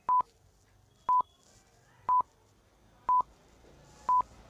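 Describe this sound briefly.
Countdown timer beeps.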